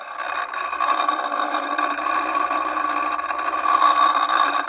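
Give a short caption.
A steady, engine-like hum with several fixed tones, rising and falling a little in loudness, as picked up by an underwater camera hanging on a fishing line at the seabed.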